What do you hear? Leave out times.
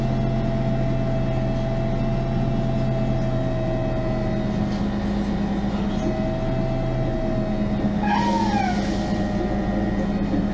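Interior sound of a MAN NG 273 articulated city bus with an LPG engine and Voith automatic gearbox: the engine and driveline run steadily with a wavering whine.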